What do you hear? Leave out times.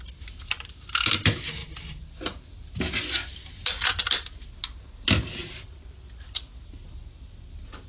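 Hard plastic parts of a DX Kerberios toy robot being handled and fitted together: irregular clicks and knocks as pieces snap and tap against each other, with short scraping rubs between them.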